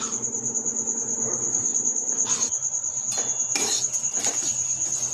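A metal spatula scrapes and taps through dry semolina in an aluminium wok as it is stirred and roasted, the strokes coming mostly in the second half. A steady high-pitched pulsing trill runs behind it, and a low hum stops about halfway.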